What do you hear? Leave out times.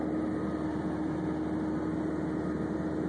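Cessna 172's piston engine and propeller running steadily in flight, heard inside the cabin as an unbroken drone with one steady held tone.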